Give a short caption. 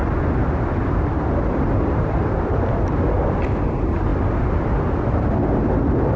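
Boeing 787-9's turbofan engines at takeoff thrust, heard from a distance as a low, even rumble.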